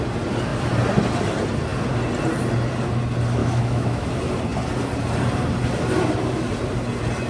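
Freight train of enclosed autorack cars rolling past at close range: steady wheel-on-rail noise with a low hum, and one sharp knock about a second in.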